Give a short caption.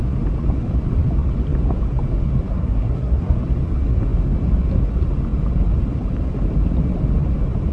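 Underwater ambience: a steady deep rumble with faint small ticks scattered through it.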